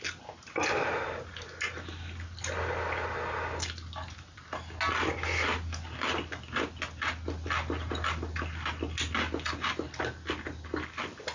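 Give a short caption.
Chopsticks clicking against ceramic bowls and a pan, with wet slurping and chewing of sauce-coated tteokbokki rice cakes.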